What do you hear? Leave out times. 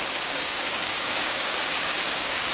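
Heavy cloudburst rain falling steadily, an even hiss of rain on the ground, roofs and trees.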